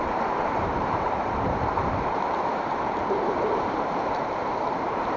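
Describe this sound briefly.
Steady rush of river water flowing over the rapids, with wind on the microphone.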